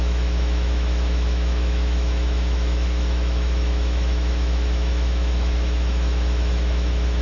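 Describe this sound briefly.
Steady electrical mains hum with hiss on the nest-box camera's sound line.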